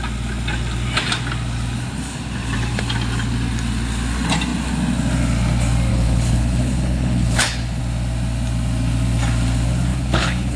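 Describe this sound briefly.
SANY mini excavator's diesel engine running steadily while it works, growing somewhat louder at times.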